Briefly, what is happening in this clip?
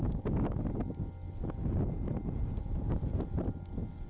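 Wind buffeting the camera microphone: a loud, irregular low rumble that swells and dips in gusts, with a faint steady hum behind it.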